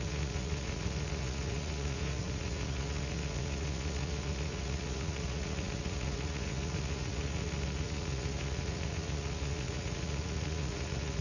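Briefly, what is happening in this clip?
Steady electrical hum with a layer of hiss and static, the level and tones never changing: the noise floor of a film transfer, with no sound from the filmed scene.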